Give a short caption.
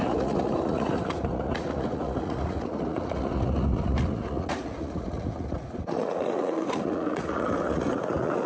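Skateboard wheels rolling over stone and brick paving tiles, a continuous rumble broken by about six sharp clacks of the board.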